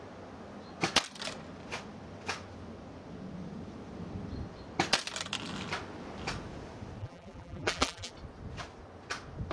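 Airsoft BBs from a Tokyo Marui SPAS-12 shotgun hitting a paper target on a plastic pellet-trap box: three volleys of sharp clicks and rattles, about half a second in, near the middle and near the end, several pellets striking almost at once, with a few single ticks between.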